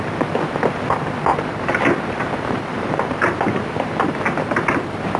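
A run of light taps and clicks, about two to three a second, over the steady hiss of an old film soundtrack.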